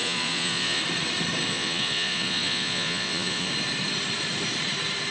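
Small electric motor and propeller of an indoor Depron model airplane in flight, a steady whine.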